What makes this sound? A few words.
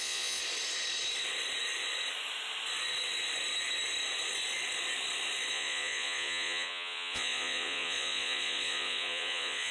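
grinder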